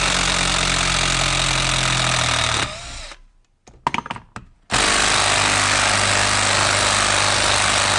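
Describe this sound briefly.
Makita 12-volt brushed impact driver hammering a long screw into a log, running continuously at a loud steady level.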